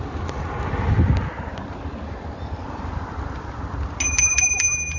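Bicycle bell rung in a quick string of strikes, starting about four seconds in, warning pedestrians walking ahead on the cycle path. Under it runs a steady rush of wind and rolling noise from the moving bike.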